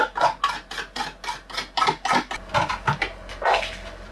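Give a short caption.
Small scalpel blade scraping flaking paint and rust off a rusty metal kitchen scale body.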